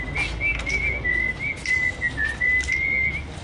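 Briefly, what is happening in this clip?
A person whistling a slow tune, the single high note wavering and stepping up and down, with a few light clicks over a low steady hum.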